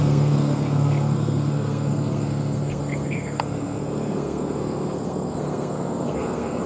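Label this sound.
engine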